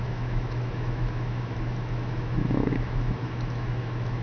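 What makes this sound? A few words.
palette knife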